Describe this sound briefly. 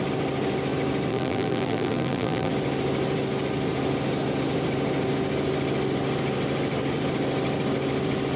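Helicopter in flight heard from inside the cabin: a steady drone of engine and rotor with a constant hum at several fixed pitches.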